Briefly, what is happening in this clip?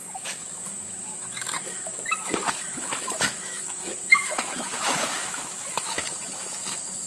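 Small terrier dog paddling in a swimming pool, with faint, scattered splashes and clicks. Under it runs a steady high-pitched drone and a low steady hum, and there are occasional short chirps.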